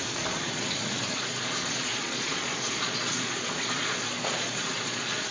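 Katla fish pieces frying in hot mustard oil in a kadai: a steady, dense sizzle.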